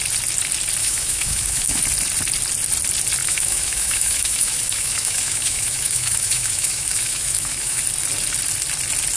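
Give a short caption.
A chunk of fish frying in hot oil in a nonstick frying pan, with a steady, even sizzle.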